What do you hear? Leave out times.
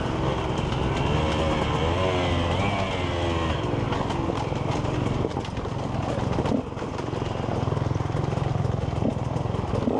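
KTM 150 XC two-stroke dirt bike engine at racing revs.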